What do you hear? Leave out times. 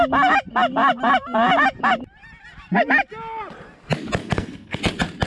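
Rapid, loud Canada goose honks and clucks, the sound of goose calls working a flock down to the decoys.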